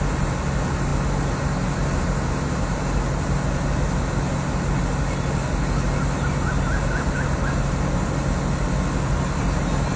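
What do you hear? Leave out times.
Alsthom (ALS) diesel-electric locomotive with a Caterpillar engine idling, a steady low hum from the engine that holds level throughout.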